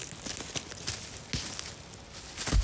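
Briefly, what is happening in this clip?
Footsteps crunching and crackling through dry leaf litter.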